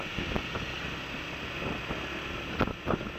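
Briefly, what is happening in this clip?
Riding noise from a camera mounted on a moving scooter: wind rushing and buffeting against the microphone, with the rumble of the ride beneath.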